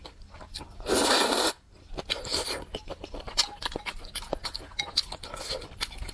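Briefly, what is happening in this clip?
Close-miked slurping of noodles from a bowl of soup.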